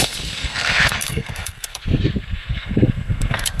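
A single shot from a scoped .308 rifle right at the start, its report rolling away for about a second, then a few faint light clicks.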